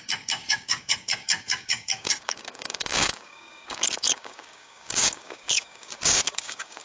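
Cordless impact driver sinking screws into old lumber in short trigger bursts, about three seconds in and twice more near the end, after a quick run of clicks that fades out over the first two seconds.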